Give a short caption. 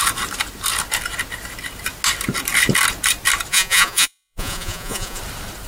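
Metal parts of a VSR-10 airsoft rifle being deburred by hand: quick runs of short scraping, rasping strokes.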